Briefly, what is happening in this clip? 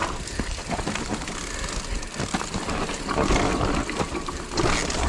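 Electric mountain bike rolling over a bumpy dirt trail carpeted with fallen leaves: tyres rustling through the leaves, with repeated sharp knocks and rattles from the bike over the bumps.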